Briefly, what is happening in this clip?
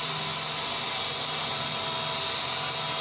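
Cordless drill boring a hole through a cabinet door.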